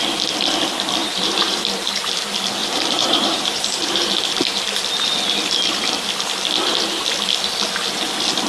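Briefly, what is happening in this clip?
Small wild birds bathing in a shallow woodland puddle: irregular splashing and water sounds over a steady background of insects and bird chatter.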